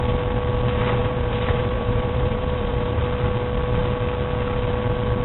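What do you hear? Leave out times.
Steady electrical hum with a high thin tone and hiss, the recording's own background noise.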